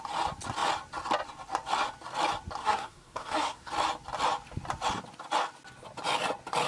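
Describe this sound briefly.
A few sharp knocks of a pointed tool driven into a coconut shell, with coconut water running out.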